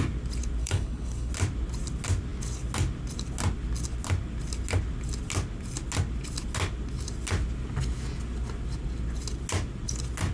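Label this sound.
trading cards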